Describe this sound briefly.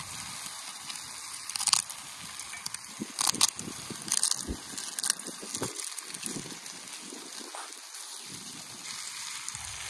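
Chopped tomatoes and onion sizzling and crackling in an aluminium camp pot over a stove, with scattered sharp clicks.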